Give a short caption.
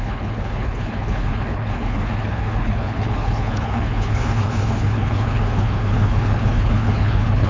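A 2M62U twin-section diesel locomotive hauling a freight train approaches and passes.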